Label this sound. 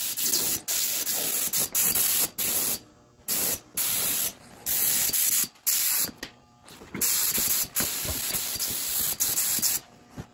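spray gun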